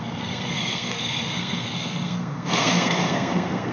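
A person breathing audibly through the nose: a slow inhale of about two seconds, then a louder exhale that fades away.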